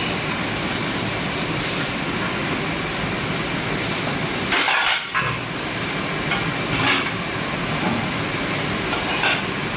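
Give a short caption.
Steady, loud machinery noise with a series of sharp knocks and clinks from tempered glass lids being handled and struck on a drop-impact test rig.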